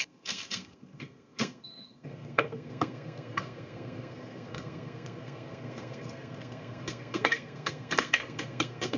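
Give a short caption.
Steady hum of an air fryer running, under spoon and container clinks and clatter.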